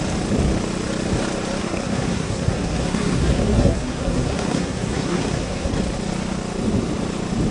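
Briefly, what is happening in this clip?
Trail motorcycle engine running at steady, fairly low revs as the bike rides along a rough dirt lane, with uneven low rumble underneath.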